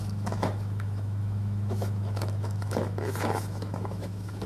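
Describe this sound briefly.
Cardboard handling.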